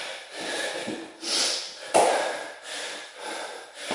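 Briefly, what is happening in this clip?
A man breathing hard from exertion during burpees and squats.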